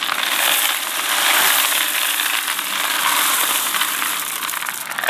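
White pathway gravel pouring in a steady stream out of a black plastic bucket onto bare soil, a continuous rattling hiss of small stones sliding and landing.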